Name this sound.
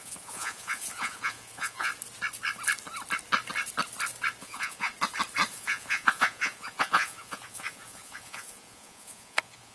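duck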